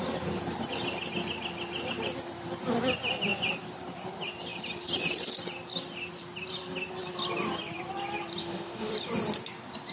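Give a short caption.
Honey bees buzzing at the hive entrance: a steady hum whose pitch wavers as bees fly close past.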